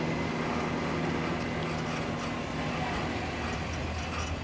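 Trackless road train on the move, heard from one of its open carriages: a steady low engine drone with rolling and wind noise.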